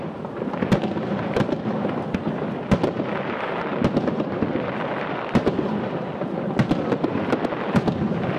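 Aerial firework shells bursting in a display: sharp bangs at irregular intervals, about one or two a second, over a continuous rumbling noise.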